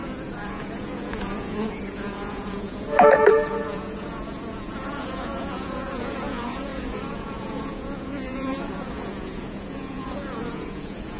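Honeybees buzzing at a hive entrance: a faint, steady hum of many wingbeats. A little over two and a half seconds in, one bee passes close and gives a sudden loud buzz lasting about half a second.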